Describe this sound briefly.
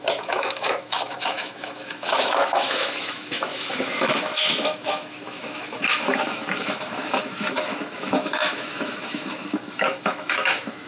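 Metal bolts and hardware clicking and clinking as they are handled and started by hand through the plywood shell into the chair's uprights, with irregular knocks as the shells are moved about.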